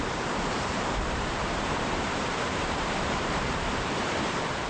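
Río Buey's water rushing, a steady, even rush of noise.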